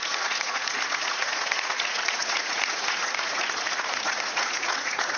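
Audience applauding, a dense steady clapping.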